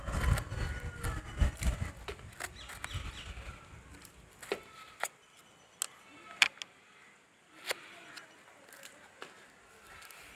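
Wind buffeting the microphone with a rumble for the first few seconds, then a small corrugated cardboard box being handled and its flap opened: scattered sharp clicks and taps of fingers and cardboard.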